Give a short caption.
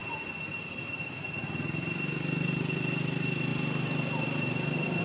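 Outdoor ambience.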